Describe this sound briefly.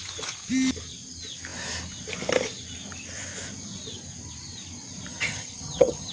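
Scattered light knocks and clicks from the noodle-press cylinder and its mould being handled, over a steady high insect drone.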